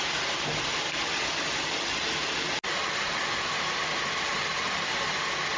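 Steady sizzling hiss of pork chops cooking in a closed George Foreman electric contact grill, breaking off for an instant about two and a half seconds in.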